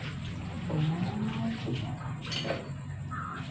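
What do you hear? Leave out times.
Tap water running into a stainless-steel sink while fresh noodles are rinsed in a plastic tub, with about five sharp knocks and clinks of the tub against the sink.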